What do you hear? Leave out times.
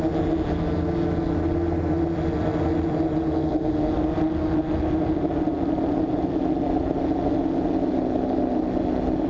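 Six brushless motors and propellers of a DJI Flame Wheel F550 hexacopter, heard from the camera on the craft, humming steadily as it holds nearly still in the air.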